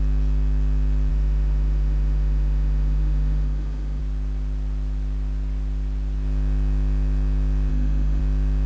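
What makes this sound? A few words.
mains hum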